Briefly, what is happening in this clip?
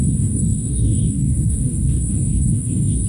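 Low, steady rumble of wind on the microphone, with small birds chirping in short runs of quick notes and a steady high insect drone.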